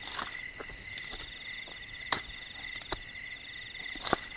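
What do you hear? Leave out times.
Night insects chirping in a rapid, even high pulse over a steadier high drone. Now and then dry leaves and bamboo litter rustle and snap as the ground is cleared by hand.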